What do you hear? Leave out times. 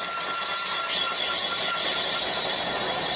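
Milling machine cutting a hole in a brass boiler flange for a heater element, a steady machining whine with the grind of chips coming off the cutter.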